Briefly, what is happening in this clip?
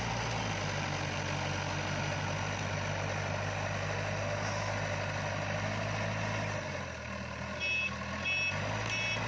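Diesel engine of a Tata TH86 backhoe loader working under load while its front bucket pushes gravel.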